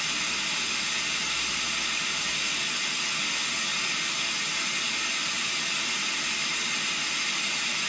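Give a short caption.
Analogue television static: loud, even white-noise hiss from a CRT TV set's speaker.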